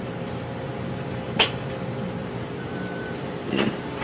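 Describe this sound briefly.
Steady hum of a shop's refrigerated drink coolers and air handling.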